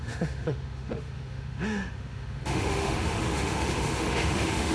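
Tractor engine running with a low steady hum, with a few short sliding squeaks. About two and a half seconds in, a louder, denser sound takes over: a combine harvester working in a ripe rice field.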